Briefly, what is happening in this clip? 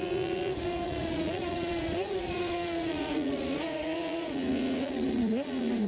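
Honda 600 engine of an Ape Proto racing three-wheeler, heard close up from on board, revving hard through a lap. The engine note climbs and falls again and again: it drops sharply when braking into corners and dips briefly at gear changes as it accelerates out.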